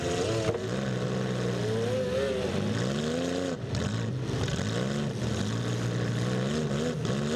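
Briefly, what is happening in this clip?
Demolition derby car's engine, heard close up from over the hood, revving up and down as the car drives and manoeuvres.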